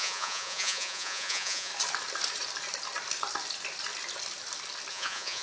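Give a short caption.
Eggs frying in oil in a pan: a steady crackling sizzle, loudest just after they go in and settling gradually.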